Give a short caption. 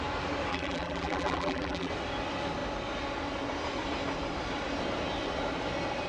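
A train rolling past, a loud, steady rumble of wheels on rail, with faint high steady whining tones above it.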